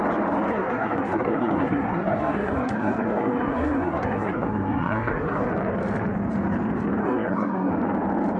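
Avro Vulcan bomber's four Rolls-Royce Olympus turbojets, loud and steady as the aircraft makes a banking display pass.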